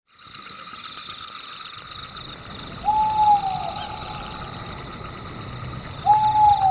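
Night ambience: a constant chorus of insects chirping in rapid pulsed trills, with a night bird's call twice, each a single note that holds and then falls away.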